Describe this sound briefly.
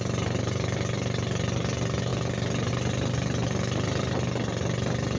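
Engine of a motorized bangka outrigger boat running steadily under way, a constant low hum, with water rushing and splashing along the hull.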